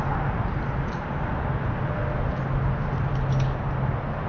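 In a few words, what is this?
background noise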